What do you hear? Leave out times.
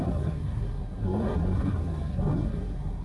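The Aston Martin Vantage F1 Edition's twin-turbo V8, heard from inside the cabin in its sharper S Plus drive mode, its note swelling and dropping in several surges.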